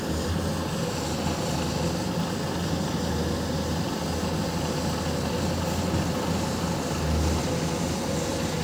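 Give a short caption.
Heavy diesel machinery running steadily.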